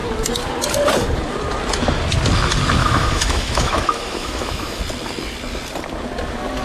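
Mountain bike being ridden along a trail: a steady low rumble of tyres and wind on the microphone, with scattered sharp clicks and rattles from the bike, which is running on a badly worn cassette.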